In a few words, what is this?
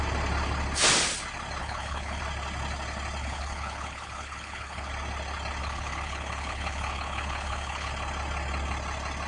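truck engine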